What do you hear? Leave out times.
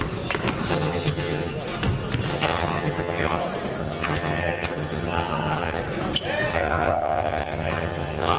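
A basketball bouncing on a hardwood gym floor in a pickup game, many short thuds, mixed with players' voices calling out across the gym.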